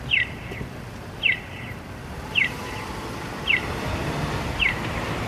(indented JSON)
{
  "title": "University, Windsor, ON, 加拿大 - intersection",
  "date": "2016-02-21 14:00:00",
  "description": "recorded beside harverys burger joint sound includes car running and people riding bicycles",
  "latitude": "42.31",
  "longitude": "-83.06",
  "altitude": "185",
  "timezone": "America/Toronto"
}